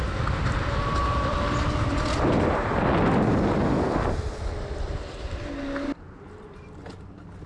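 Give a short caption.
Kaabo Wolf King GT electric scooter riding: heavy wind rumble on the microphone and a rush of road noise, with a faint motor whine that steps in pitch.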